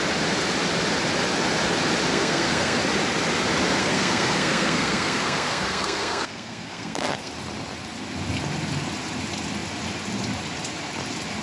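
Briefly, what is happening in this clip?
Heavy rain pouring steadily, an even dense hiss.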